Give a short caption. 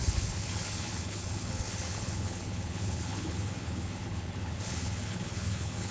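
Steady hiss over a low rumble.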